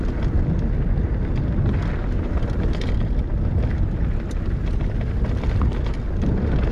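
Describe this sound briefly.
Rushing wind on the microphone and a mountain bike's tyres rolling over dirt singletrack on a fast downhill run, with occasional clicks and clatters from the bike over bumps.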